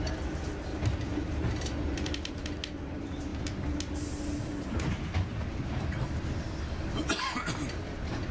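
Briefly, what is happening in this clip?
Train running along the line.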